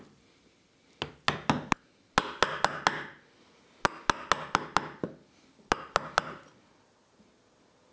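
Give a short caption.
Mallet blows driving a chisel into a pine workbench top to chop out a recess, in short bursts of several sharp knocks.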